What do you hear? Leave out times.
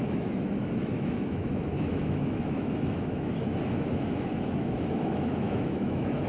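Inside an R160A (Alstom) New York subway car running between stations: a steady, even rumble of the wheels on the rails and the car's running gear, with no change in speed.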